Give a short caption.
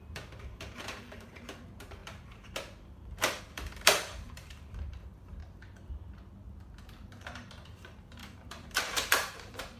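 Hard plastic clicks and clacks of a pump-action Nerf dart blaster being put together, primed and fired: a handful of scattered sharp clacks.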